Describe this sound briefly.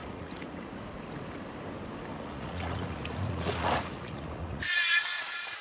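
Shallow sea water lapping and splashing around hands and a knife as a fish is cleaned at the water's edge.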